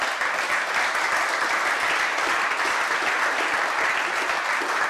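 A crowd applauding: many hands clapping steadily, with no lull, for about five seconds.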